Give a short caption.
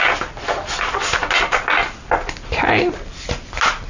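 A tarot deck being handled and shuffled by hand: soft sliding rustles of the cards.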